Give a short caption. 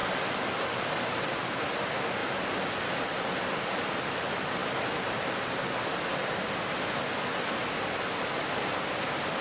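Steady rushing noise of running water and machinery on a fish-processing line, with no distinct events.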